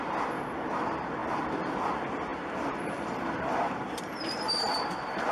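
Steady road and engine noise inside a moving car, picked up by a dashcam microphone, with a brief high-pitched whine about four and a half seconds in.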